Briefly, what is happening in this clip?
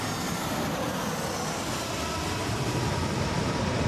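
A jet airliner coming in to land.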